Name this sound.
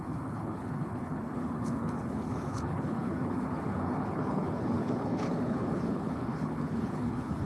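outdoor ambience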